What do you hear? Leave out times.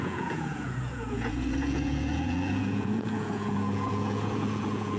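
Caterpillar D6R XL bulldozer's diesel engine running hard.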